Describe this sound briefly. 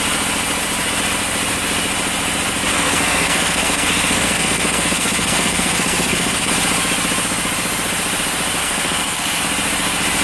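A sawmill band saw running steadily and ripping an acacia plank fed along its table.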